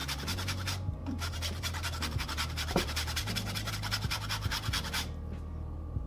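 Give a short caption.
Ginger grated on a fine metal rasp grater.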